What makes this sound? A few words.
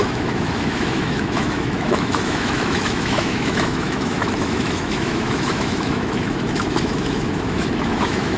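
water splashing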